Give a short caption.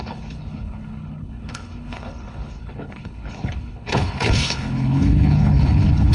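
McLaren 570S twin-turbo V8 driving away.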